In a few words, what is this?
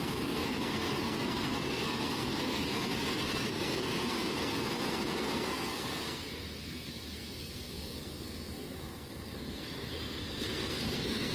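ocean waves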